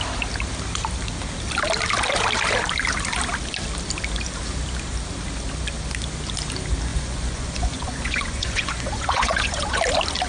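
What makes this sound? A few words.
water splashing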